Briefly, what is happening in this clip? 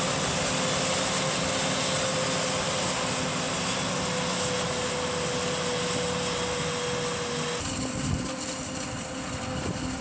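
A Claas Jaguar 950 forage harvester runs steadily while chopping maize. Its machine drone carries a constant high whine.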